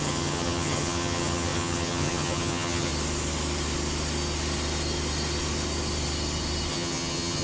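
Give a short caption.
Wood-Mizer LT50 portable band sawmill running steadily, its engine and band blade droning as the saw head travels along the log.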